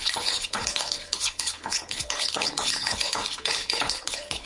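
A metal spoon stirring wasabi mayonnaise in a ceramic bowl, scraping and clinking against the sides in quick, irregular strokes.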